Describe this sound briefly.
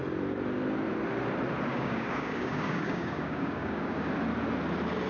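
Diesel bus engines running and pulling away through street traffic, their pitch rising and falling, over a steady background of road noise.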